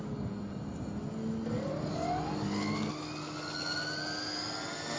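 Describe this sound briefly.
An RC model helicopter spooling up.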